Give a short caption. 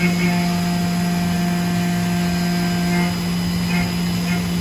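CNC milling machine cutting an aluminium block.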